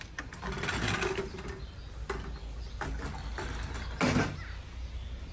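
Outdoor patio ambience with a low steady rumble, a brief rustle about half a second in, and a single sharp knock about four seconds in.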